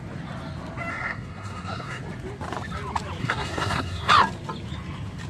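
Domestic fowl calling: a run of short clucks and calls, with one loud, sharp squawk a little past four seconds in.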